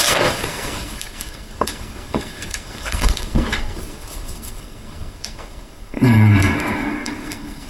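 Fiddly hand work with small screws and parts: faint clicks and taps, with a dull knock about three seconds in and a short low hum from the person working near the end.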